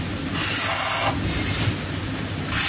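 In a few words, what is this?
marker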